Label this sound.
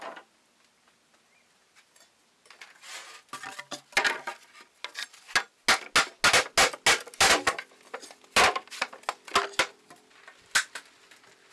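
bamboo poles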